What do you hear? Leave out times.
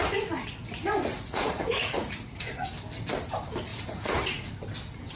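A woman's voice talking to a dog, words unclear, with several sharp knocks of feet and paws on a hardwood floor.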